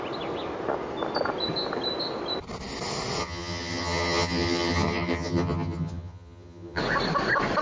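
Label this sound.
chicken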